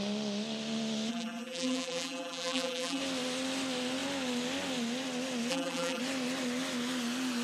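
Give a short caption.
Loud turbocharged diesel pickup trucks at full throttle pulling a weight-transfer sled.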